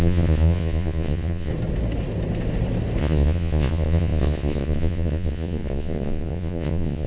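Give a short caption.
A 4x4's engine running steadily at low speed as it drives over a sandy, rutted dirt track, heard from inside the cab, with a few light knocks and rattles from the vehicle over the bumps.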